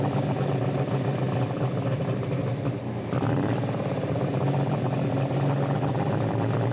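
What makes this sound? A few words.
tractor engine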